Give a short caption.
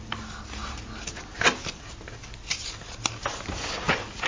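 Paperback picture-book pages being handled and turned by hand: soft paper rustles and scattered light taps and clicks.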